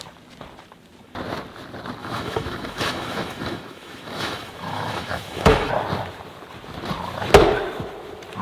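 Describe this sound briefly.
An axe splitting wood on a chopping block.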